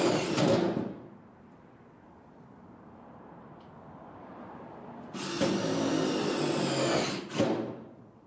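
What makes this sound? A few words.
power tool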